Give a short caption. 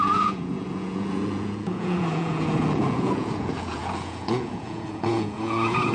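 Cars driving a cone slalom at speed: engines revving hard, pitch climbing and dropping through gear changes and lifts, with tyres squealing through the tight turns several times. The sound breaks off abruptly a few times as one run gives way to another.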